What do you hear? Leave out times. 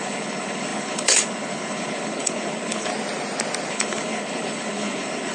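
Steady low hum of a running PC test bench's fans, with a few sharp keyboard clicks.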